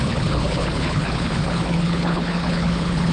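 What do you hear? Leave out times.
Small-engine pressure washer running steadily, with the hiss of its water jet spraying on a Jeep's engine bay and front end.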